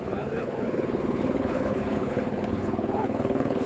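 Helicopter rotor running steadily with a fast, even beat, just after setting down its slung load, with indistinct voices of people nearby.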